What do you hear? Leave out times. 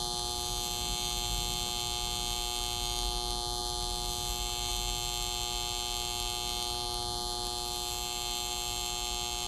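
Steady electric buzz of a simulated AC TIG welding arc from a Soldamatic augmented-reality welding simulator.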